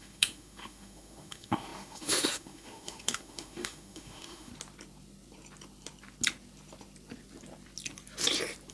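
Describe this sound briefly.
Close-miked chewing of a mouthful of rice and sardines in tomato sauce, eaten by hand: irregular wet mouth smacks and clicks, over a faint steady low hum.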